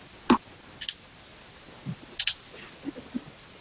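A few isolated computer mouse clicks over near silence, the sharpest about half a second in and a pair around two and a half seconds in.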